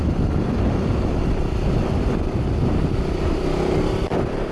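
Motorcycle running on the road with heavy wind rush over the microphone; a steady engine hum comes through in the second half.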